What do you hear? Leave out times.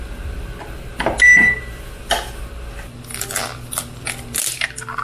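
Scattered light taps and clinks from handling a small stainless steel milk pan as an egg is cracked into it and milk is added, with two brief metallic pings early on.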